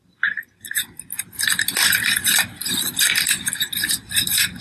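A marker scribbling on a paper page in quick scratchy strokes, with small taps and clicks. It starts faintly and gets busier from about one and a half seconds in.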